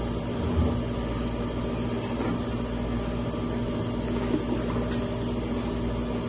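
Steady low mechanical hum with a few faint knocks as hands work inside a cardboard box.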